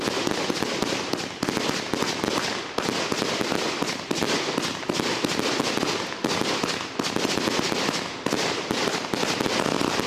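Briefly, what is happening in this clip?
Consumer multi-shot firework cake firing aerial shots in quick succession.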